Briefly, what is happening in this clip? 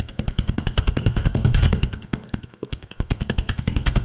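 Solo beatboxing into a handheld microphone over a PA: a continuous rhythmic beat of deep bass sounds and sharp clicking snares and hi-hats, broken by a few brief pauses.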